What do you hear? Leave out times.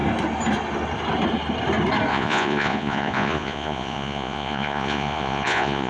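Hyundai 210 crawler excavator working: its diesel engine running steadily while the steel bucket scrapes and knocks through soil and rocks.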